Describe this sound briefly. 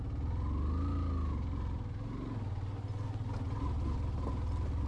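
Motorcycle engine working hard on a rough track, its pitch rising and falling as the throttle is opened and eased off.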